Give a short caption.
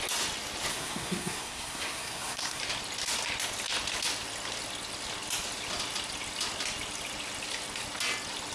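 Aquarium water making small irregular splashes and drips over a steady hiss.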